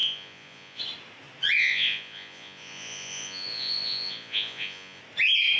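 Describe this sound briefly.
Caged Larquet canary singing in short phrases of high chirps and trills.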